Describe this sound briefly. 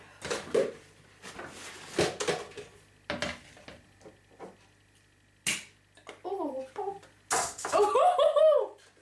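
Clatter and knocks of bowls and kitchenware being handled on a kitchen counter, in short scattered bursts, among a woman's talk.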